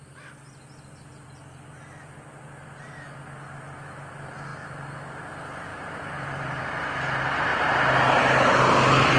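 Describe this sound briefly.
A vehicle passing on a highway.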